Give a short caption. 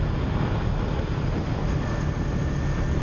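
Yamaha Sniper 150 single-cylinder motorcycle engine running steadily at cruising speed, mixed with wind rushing over the microphone.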